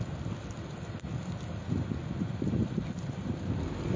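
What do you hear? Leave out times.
Wind buffeting the microphone.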